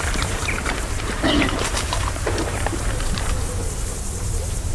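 A sow and her piglets grunting and squealing, with a cluster of calls in the middle, over a steady low rumble.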